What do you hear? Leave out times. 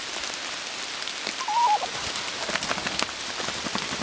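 Steady rain falling on forest leaves: an even hiss dotted with the clicks of drops.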